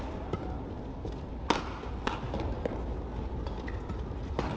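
Badminton rackets striking a shuttlecock in a rally: several sharp hits a second or so apart, the loudest a little under two seconds in, with court shoes squeaking and steady hall noise underneath.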